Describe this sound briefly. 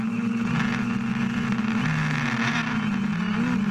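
DJI Phantom quadcopter's electric motors and propellers humming steadily in flight, as heard by the camera mounted on the drone itself.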